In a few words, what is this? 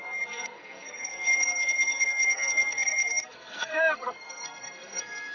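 handbell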